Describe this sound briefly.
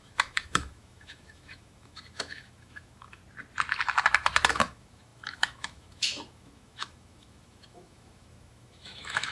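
Small magnetic balls clicking as they snap together: scattered sharp clicks.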